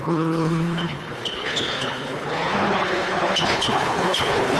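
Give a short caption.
First-generation World Rally Cars, Ford Focus WRCs among them, running their 2.0-litre turbocharged four-cylinder engines hard on a stage. The engine note rises and falls repeatedly through gear changes, over several passes one after another.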